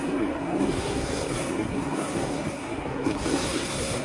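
Roasted semolina (rava) being scraped out of a nonstick pan with a silicone spatula and poured into sugar syrup in a kadai: a steady rasping, sliding sound of dry grains on the pan.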